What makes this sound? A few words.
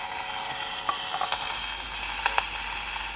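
noise generator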